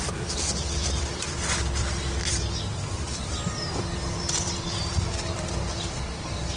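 Small scattered clicks and light scrapes of hand work on a bare cylinder head around the valve stems, as bits of old stem seal are cleared out. Under them is a steady low hum.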